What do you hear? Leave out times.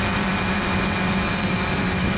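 DJI Flamewheel F550 hexacopter's brushless motors and propellers droning steadily in flight, heard close up from the onboard camera, the pitch wavering slightly with throttle changes over a constant hiss.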